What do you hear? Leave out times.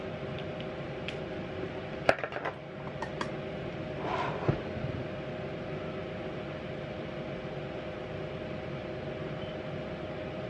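A steady machine hum holding two level tones.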